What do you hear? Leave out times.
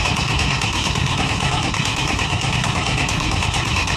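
Engine of a small portable water-well drilling rig running steadily under drilling, with a fast, even beat.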